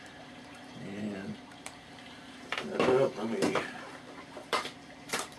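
Several sharp clicks and taps of plastic epoxy bottles being handled on a workbench, mostly in the second half.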